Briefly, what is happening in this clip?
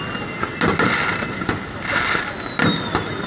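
Aerial fireworks display.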